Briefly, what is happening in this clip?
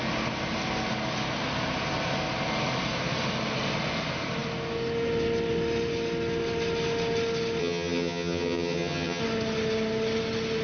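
Claas Jaguar 840 self-propelled forage harvester chopping maize at working speed, its engine and chopping gear running loudly and steadily with a constant humming whine, together with the tractor drawing the silage wagon alongside.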